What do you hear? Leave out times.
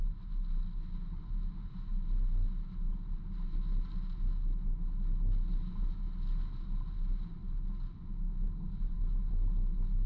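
Jeep driving along a dirt road, picked up by a camera mounted on its hood: a loud, steady low rumble of engine, tyres and wind, its loudness constantly fluttering.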